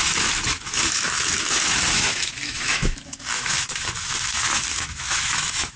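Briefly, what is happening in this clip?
Plastic bubble wrap crinkling and crackling as a bubble-wrapped parcel is handled and opened: packing tape pulled away and the wrap cut with scissors. Irregular crackles with scattered sharp snaps.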